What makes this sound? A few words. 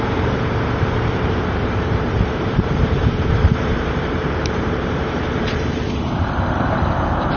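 traffic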